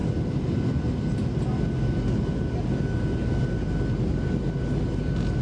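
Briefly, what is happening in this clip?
Steady cabin noise inside a Boeing 737-700 on approach to landing, heard from a seat over the wing: a low rumble of the CFM56-7B engines and airflow, with a thin steady whine above it.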